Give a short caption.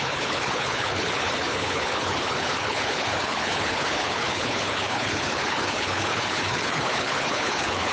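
Steady, even rushing noise of torrential rain and flowing floodwater.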